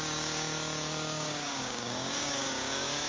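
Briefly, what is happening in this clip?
ECHO PAS2620 power head's two-stroke engine running at high throttle, driving an articulating hedge trimmer attachment.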